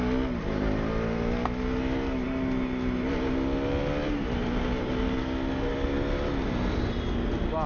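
KTM RC 200's single-cylinder four-stroke engine pulling under acceleration. The engine note climbs and then drops back four times as the rider shifts up through the gears, over steady wind and road rumble.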